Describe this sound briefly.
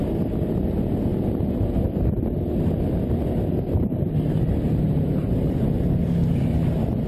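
Motorcycle engines and heavy wind buffeting on a bike-mounted camera's microphone at highway speed: a loud, steady rumble.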